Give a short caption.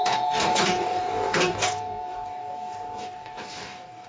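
Bally Little Joe electromechanical pinball machine in play: rapid bursts of clicking and clatter from its relays, switches and score reels. Its retrofitted door chimes ring two sustained notes that fade out.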